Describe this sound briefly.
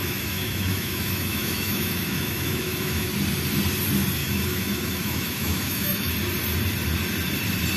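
Freight train of covered hopper cars rolling past, a steady rumble and rattle of steel wheels on the rails.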